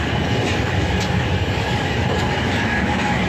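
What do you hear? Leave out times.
ICE 4 high-speed train running at speed, heard from inside the passenger car: a steady rumble of wheels on rail with a faint whine from the traction motors. A few sharp clicks cut through.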